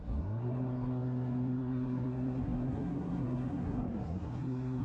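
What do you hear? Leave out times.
Sea-Doo personal watercraft engine running under way, with wind and water spray rushing past.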